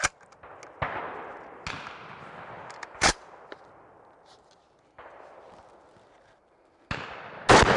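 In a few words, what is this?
shotgun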